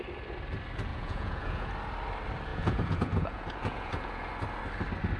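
A boat engine running steadily, with a few light clicks and knocks over it.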